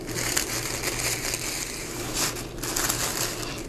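Tissue paper crinkling as poppy petal layers are scrunched and wrinkled up around a pipe-cleaner stem, with a couple of short pauses.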